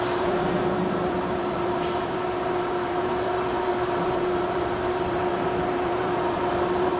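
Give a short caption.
Readco twin-shaft continuous mixer running, its agitator shafts driven by a variable-speed drive: a steady mechanical hum with a constant whining tone.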